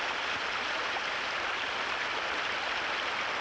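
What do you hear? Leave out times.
Water rushing steadily from hydraulic mining jets: a loud, constant hiss of spray and pouring water.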